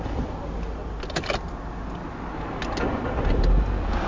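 Car keys clicking and jingling against the ignition as the key is turned, with a few sharp clicks. Near the end the car's engine cranks and starts, its noise swelling.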